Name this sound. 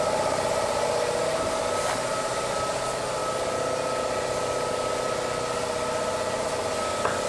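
machine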